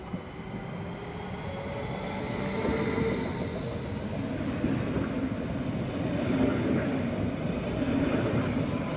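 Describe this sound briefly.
Stadler Flirt 3 electric multiple unit pulling out and passing close by. Its electric whine rises in pitch as it accelerates, and it grows loud as the cars go past.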